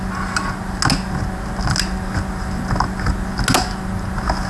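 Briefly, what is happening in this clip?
A Compaq CQ45 laptop keyboard being pressed down by hand to seat it in the palmrest, giving scattered sharp plastic clicks.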